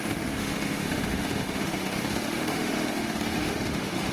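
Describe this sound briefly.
Large radio-controlled model Spitfire's engine running steadily in flight, its pitch drifting up and down as the plane moves about the sky, with a few abrupt jumps in level.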